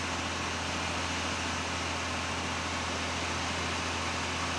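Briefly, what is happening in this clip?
Small aircraft's piston engine and propeller running steadily, heard from inside the cockpit as a loud, even drone with a low hum and a wide rushing hiss.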